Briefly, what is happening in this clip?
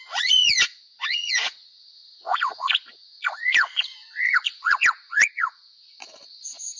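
Lyrebird singing a medley of mimicked calls: a few loud ringing whistles that swoop up and down.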